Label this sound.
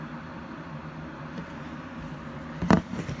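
hum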